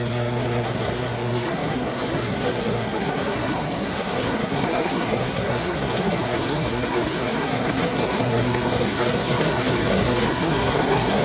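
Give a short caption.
Horizontal metal-cutting bandsaw running, its electric motor humming steadily while the blade cuts through a round metal tube.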